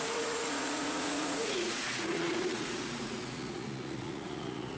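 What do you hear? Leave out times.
Twin-turbo 632 cubic inch big-block Chevy V8 on an engine dyno at full throttle.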